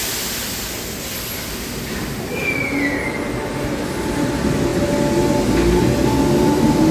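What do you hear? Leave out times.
Class 507 electric multiple unit pulling away from an underground platform, its traction motors whining and growing louder as it gathers speed.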